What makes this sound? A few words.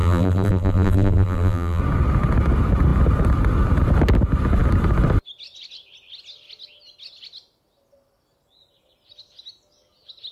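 electric fan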